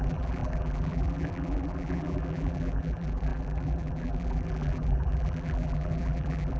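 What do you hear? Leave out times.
Scania K280 city bus under way, heard from the driver's dashboard: a steady diesel engine drone with road and tyre noise.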